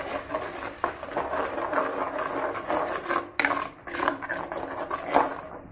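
Flat metal spatula scraping and stirring thick ground-coconut paste against the bottom of an earthen clay pot: an irregular rasping, with a few sharper clicks of the spatula on the pot.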